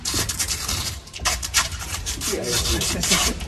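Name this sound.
rubbing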